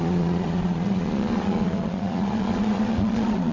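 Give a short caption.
BMW Compact race car's engine heard from inside the stripped cabin, held at steady high revs.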